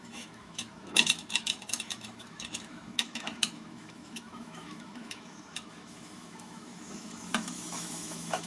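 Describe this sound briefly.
Small metal clicks and taps of a screwdriver and loose parts on an opened hard drive's head-arm assembly, as screws are undone and pieces set down.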